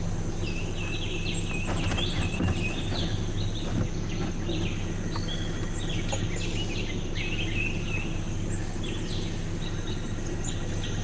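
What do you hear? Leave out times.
Forest ambience: birds calling over and over and a steady high insect drone, over a constant low hum.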